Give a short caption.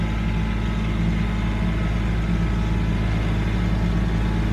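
Tractor engine running steadily as the tractor drives slowly toward the listener, growing gradually louder as it approaches.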